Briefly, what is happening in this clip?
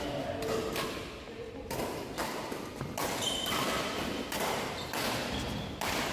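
Badminton rackets striking a shuttlecock in a doubles rally: about a dozen sharp hits, irregularly spaced, echoing in a large sports hall.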